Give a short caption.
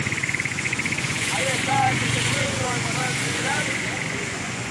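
A motor vehicle passing.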